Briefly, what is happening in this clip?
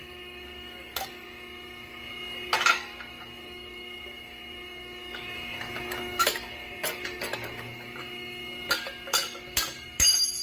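Sharp metal-on-metal clanks and knocks from a lever-operated ram flange-expanding tool and a steel exhaust collector pipe being worked in it, about a dozen irregularly spaced strikes.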